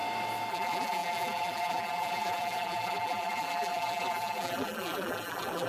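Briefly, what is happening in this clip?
A Keihin-Tohoku Line E233-1000 series electric train standing at a station platform, its equipment humming.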